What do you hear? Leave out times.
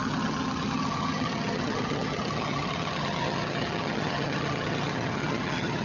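Homemade compact tractor's engine running steadily as it drives across tilled soil.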